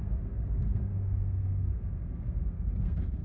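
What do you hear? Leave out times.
1992 Alfa Romeo 33 1.3's flat-four boxer engine heard from inside the cabin on the move, running on newly fitted Bosch spark plugs, with steady road noise.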